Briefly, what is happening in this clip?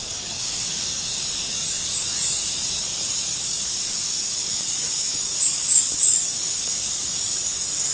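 Steady high-pitched chorus of crickets and cicadas.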